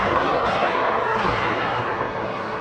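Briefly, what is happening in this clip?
Ice hockey game sound in a rink: a steady wash of noise from skates on the ice, sticks and the crowd, with no single event standing out.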